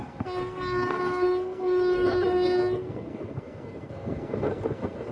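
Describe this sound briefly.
WAG-9HC electric locomotive's horn sounding over the rumble and clatter of the moving train.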